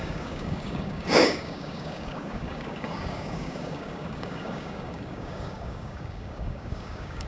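Steady rush of river current with wind noise on the microphone, and one brief loud swish about a second in.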